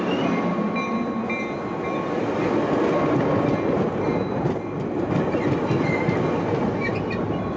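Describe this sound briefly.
Trinity Railway Express commuter train approaching.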